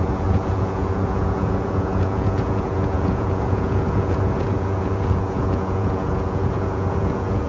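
Airboat's engine and propeller running at a steady speed, a loud, unbroken drone.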